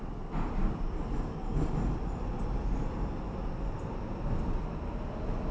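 Interior of a Saint Petersburg Metro 81-556 NeVa subway car running through a tunnel: a steady rumble of wheels and running gear with a few faint knocks.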